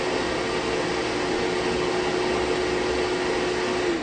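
Six-peak-horsepower shop vacuum for CNC dust collection running on with a steady whoosh and hum after the router has been switched off, kept on for a few seconds by the automatic vacuum switch. At the very end it shuts off, its pitch sliding down as the motor spins down.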